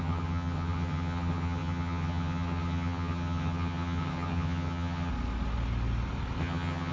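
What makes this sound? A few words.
diesel truck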